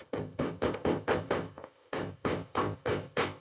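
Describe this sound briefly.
Hammer driving a cable staple into a wooden stud to hold electrical cable.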